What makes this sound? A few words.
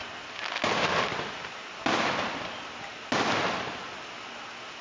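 fireworks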